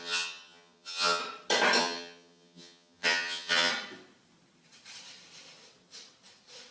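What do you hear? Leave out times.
Sheet metal and metal hand tools being handled: a run of sharp metallic clanks, some ringing briefly.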